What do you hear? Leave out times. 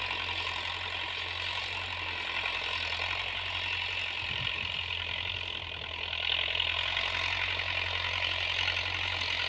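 John Deere tractor's diesel engine running steadily under load while pulling a tine cultivator through the field, heard from a distance.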